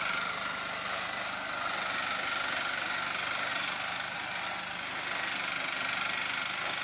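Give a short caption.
Engine of a small walk-behind maize harvester running steadily as the machine works through standing corn.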